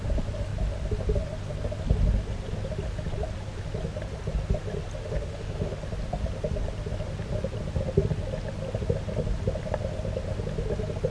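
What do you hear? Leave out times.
Underwater sound of a fish pond picked up by a submerged camera: a steady muffled low rumble and hum with faint gurgling.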